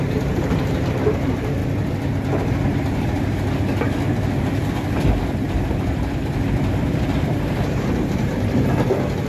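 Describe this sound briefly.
Electric-driven impact crusher running under load, crushing rock, with a steady heavy mechanical din and scattered knocks and clatter of stone. Its discharge conveyor is carrying the crushed rock.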